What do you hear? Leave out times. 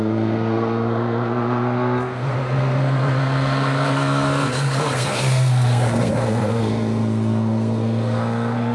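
Lada 2107 Group A rally car's four-cylinder engine driven hard, its revs climbing and dropping again and again through gear changes.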